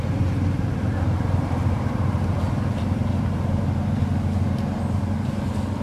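Steady low hum of an engine running, holding an even pitch, with a few faint clicks.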